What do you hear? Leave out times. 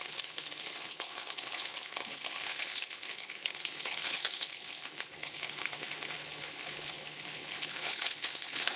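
Cabbage rolls sizzling as they brown in a frying pan, a steady crackle throughout, with a few knocks as they are turned by hand.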